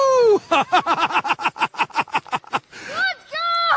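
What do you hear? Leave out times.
A child yelling while riding a plastic sled down a snowy hill: one long, loud yell.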